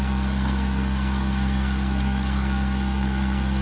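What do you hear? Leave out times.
Small airbrush compressor running with a steady, even hum.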